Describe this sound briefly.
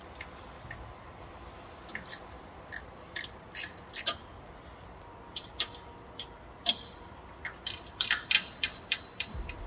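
Ratchet wrench clicking in short, irregular runs as the casing bolts of an ECH pump are tightened in sequence.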